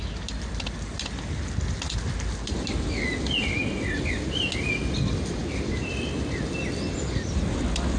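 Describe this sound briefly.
Bicycle riding along a path: a steady low rumble from rolling and wind, with scattered sharp clicks and rattles.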